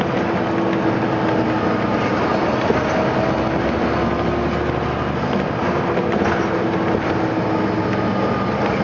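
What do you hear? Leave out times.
Caterpillar C13 diesel engine of a 2009 NABI 416.15 transit bus idling, a steady drone with a faint whine running through it.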